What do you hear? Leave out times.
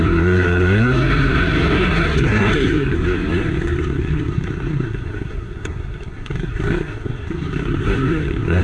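Small dirt bike engine running under the rider, its revs climbing and falling as the throttle opens and closes.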